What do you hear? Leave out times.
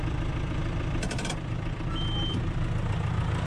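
Massey Ferguson 5440 tractor's four-cylinder diesel engine running at low speed while the tractor is eased a short way forward.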